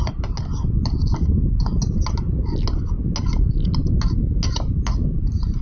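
Metal spoon and fork clinking and scraping against a ceramic bowl in many quick, irregular clinks while scooping food, over a steady low rumble.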